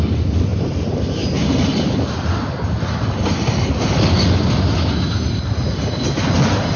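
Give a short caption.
Double-stack container train's well cars rolling past close by: a continuous steel-wheel rumble with repeated clacks as the wheel trucks go over the track, and a few brief high wheel squeals.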